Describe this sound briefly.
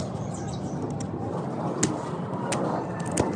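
A large serrated knife cutting into a thin apple stick to shape a graft, giving a few faint, sharp clicks.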